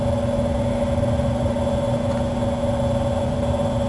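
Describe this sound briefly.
Steady machine hum with a couple of constant tones; nothing else happens.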